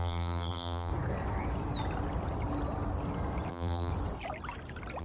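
Songbirds chirping and trilling over a steady low background noise, then, about four seconds in, a shallow woodland stream trickling.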